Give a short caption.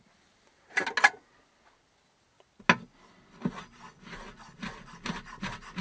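Chef's knife working on a wooden cutting board: scattered knocks and scrapes.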